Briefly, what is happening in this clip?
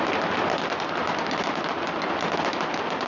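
Fireworks display going off in a dense, unbroken run of sharp cracks and bangs, with crackling effects among the bursts.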